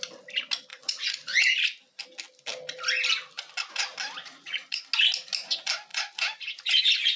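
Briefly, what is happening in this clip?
Young budgerigars chattering: a constant run of quick, high chirps and squawks, with a couple of brief lulls.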